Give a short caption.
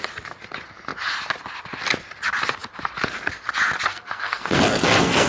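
Pages of a paperback book being leafed through by hand: scattered soft paper rustles and clicks.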